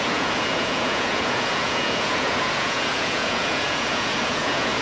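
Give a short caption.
F-35B Lightning II's F135 jet engine and lift fan running loud and steady as it hovers and descends for a vertical landing.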